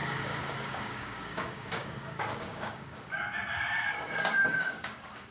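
A rooster crowing once in a long held call in the background, about three seconds in. A few sharp knocks come from the orange PVC sanitary pipe being handled and pushed into its elbow fitting; the loudest is near the end.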